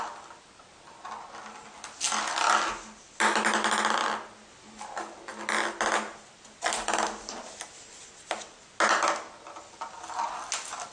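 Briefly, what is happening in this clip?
Ping pong ball batted around a bathtub by a Bengal kitten: irregular clattering and rolling rattles of the light ball against the tub's hard surface, with short pauses between.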